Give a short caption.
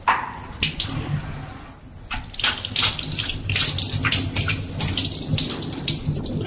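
Water running from a gooseneck tap into a stainless-steel scrub sink and splashing unevenly as soapy hands and forearms are rinsed under it, the rinse that follows a surgical hand scrub.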